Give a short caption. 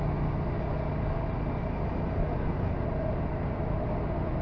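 Aprilia RS 457's parallel-twin engine running at steady road speed under broad wind noise.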